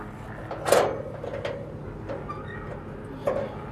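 Hinged steel access door on the side of a Komatsu hybrid excavator clunking as it is opened, with one sharp knock about a second in and a lighter knock near the end.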